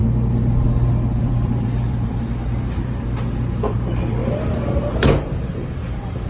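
Steady low hum of a GO Train bilevel coach in motion, heard inside its washroom, easing off a little partway through. About five seconds in, a single sharp click from the washroom door's lever handle or latch is the loudest sound.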